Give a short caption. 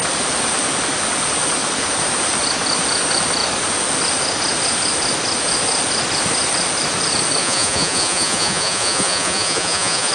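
Insects chirping: a steady high-pitched trill.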